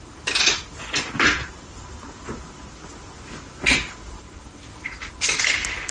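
A few faint, sharp taps and clicks on a wooden floor, the loudest about a second in and another about three and a half seconds in, as a cat bats and carries a small plastic spring toy; near the end, a soft scratchy rustle.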